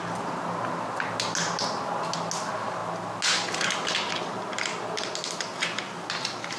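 Small handling noises on a desk: scattered light clicks and taps, with one sharp click about three and a half seconds in.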